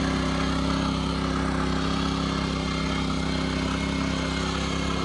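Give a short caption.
A small power tiller's engine running steadily.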